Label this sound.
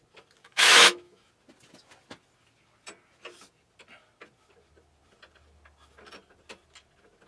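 power driver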